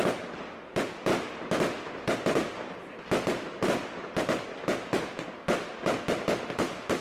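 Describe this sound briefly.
Fireworks display.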